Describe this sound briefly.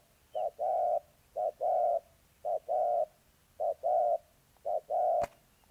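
Spotted doves cooing.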